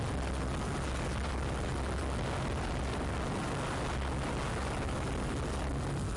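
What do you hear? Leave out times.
Steady rushing noise with a low motor hum, as heard from a camera drone's own microphone: its motors and propellers running while it hovers.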